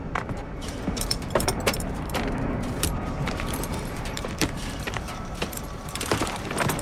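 A horse's saddle and bridle tack jingling, with scattered clicks and knocks of hooves and gear, as a rider mounts the horse.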